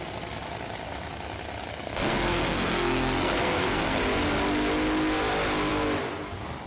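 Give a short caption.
Top Fuel dragsters' supercharged nitromethane V8s running at a steady low throttle.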